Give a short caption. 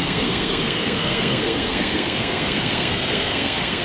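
Steady rush of white water: a waterfall-fed mountain stream pouring over boulders.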